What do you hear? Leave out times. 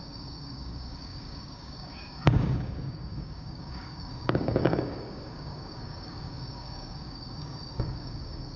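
Aerial fireworks shells bursting.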